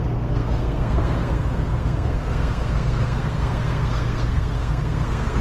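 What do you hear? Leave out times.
Steady wind rumble on the microphone over waves washing against jetty rocks.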